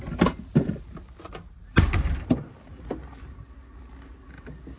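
A few knocks and clunks of gear being handled around an open pickup truck, with one heavy thump about two seconds in.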